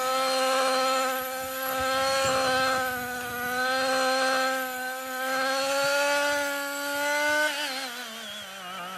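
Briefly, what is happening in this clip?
Husqvarna 128R brushcutter's small two-stroke engine running at high revs.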